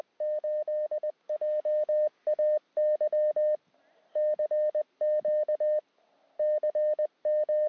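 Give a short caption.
Morse code (CW) from a Mountain Topper QRP transceiver.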